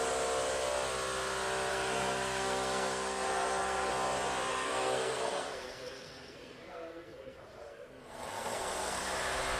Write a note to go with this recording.
People talking. The sound of a drill creates a low-fi soundscape.